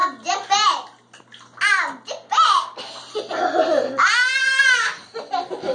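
Laughter and high-pitched, babbling voice sounds in short bursts. About four and a half seconds in comes one long squeal that rises and falls.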